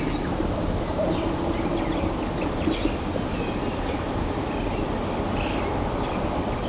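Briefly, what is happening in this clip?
Outdoor ambience with birds chirping now and then over a steady low background noise.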